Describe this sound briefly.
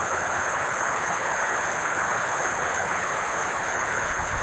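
Steady outdoor ambience of an insect chorus, an unbroken high shrill buzz over an even hiss.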